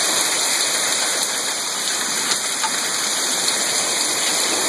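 Hail and rain pelting down hard: a steady, dense rushing hiss, with a few sharper clicks near the middle.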